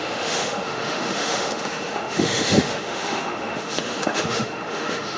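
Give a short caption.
Footsteps and brushing through dry scrub.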